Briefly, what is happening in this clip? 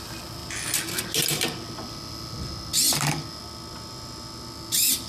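Marble sorter machine running.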